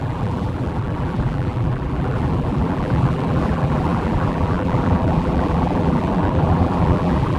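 Lexus SC430's V8 engine running with tyre and wind noise while driving with the roof down, a steady low rumble that grows gradually louder.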